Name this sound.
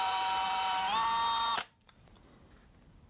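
cordless drill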